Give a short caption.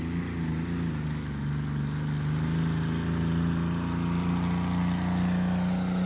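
Red International modified pulling tractor's engine running hard under load as it drags a weight-transfer sled, fading and falling in pitch as the pull ends. After a short break, a John Deere pulling tractor's engine runs with its pitch rising and falling as it is revved.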